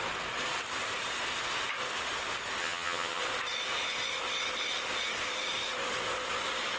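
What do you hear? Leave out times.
A hand-held chisel cutting wood on a spinning belt-driven lathe while turning a wooden rolling pin: a steady, continuous scraping of the tool peeling shavings off the wood.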